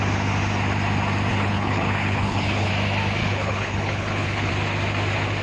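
NVT thresher with a side basket running steadily while threshing chickpeas: a loud, unbroken machine noise with a constant low hum.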